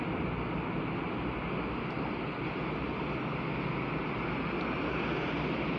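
Steady rush of muddy rainwater running along a street gutter and draining into a culvert opening under the curb, with a low steady hum beneath.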